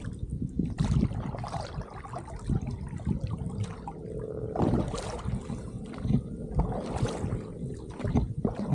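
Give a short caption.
A duck punt being rowed with a pair of wooden oars.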